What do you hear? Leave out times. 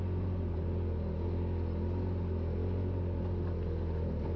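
Polaris RZR Pro XP side-by-side's engine running steadily while driving off-road.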